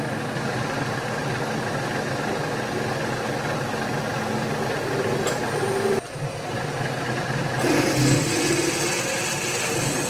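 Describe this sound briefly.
Milling machine spindle running with a twist drill cutting into an 8 mm steel plate held in a machine vise.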